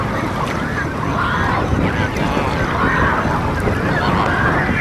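Large colony of waterbirds calling, with many calls overlapping without a break.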